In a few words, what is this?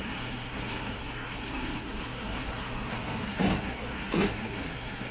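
car horn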